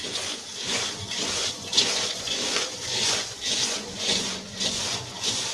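Puffed rice being stirred and turned with a spatula in a large steel bowl while jaggery syrup is mixed in. Each stroke gives a dry, rhythmic rustle and crunch, about two strokes a second.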